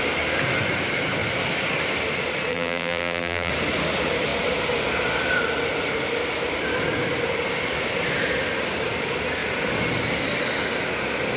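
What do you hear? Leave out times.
Electric go-karts running laps on an indoor concrete track: a steady whine of motors and tyres, echoing in the hall.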